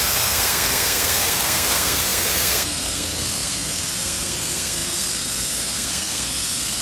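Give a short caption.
Pressure washer's high-pressure water jet spraying a coil floor mat on concrete.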